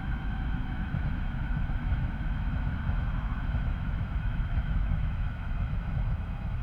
Moorlinse, Berlin Buch - near the pond, ambience
10:19 Moorlinse, Berlin Buch
Deutschland, 23 December